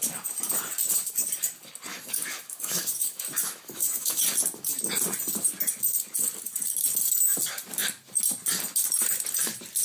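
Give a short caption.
Two dogs play-fighting: growling and heavy breathing over a busy scuffle of paws and bodies.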